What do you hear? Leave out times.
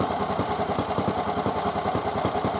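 Daikin type W52 kerosene tiller engine starting by hand.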